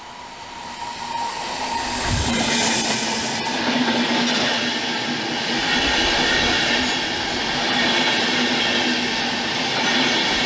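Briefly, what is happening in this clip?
Electric passenger train of SBB coaches rolling along the platform.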